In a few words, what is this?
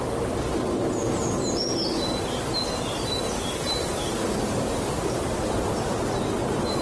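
bird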